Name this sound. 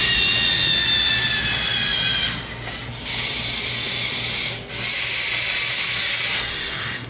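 robot motor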